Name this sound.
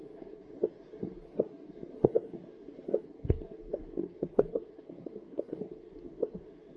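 underwater ticking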